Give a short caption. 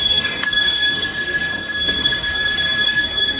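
A steady high-pitched whine held at one pitch with overtones, unchanging throughout, with faint soft ticks and rustles beneath.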